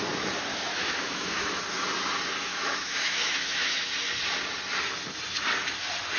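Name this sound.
pressure washer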